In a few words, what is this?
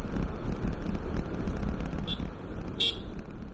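bicycle wind noise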